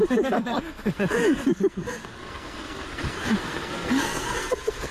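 People's voices: quick, excited talk or laughter for the first two seconds, then a few scattered words over a steady rushing background.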